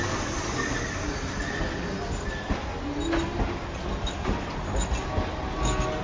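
Canadian Pacific passenger cars rolling past on steel wheels, a steady rumble with scattered sharp clicks from the wheels crossing rail joints and a few short wheel squeals.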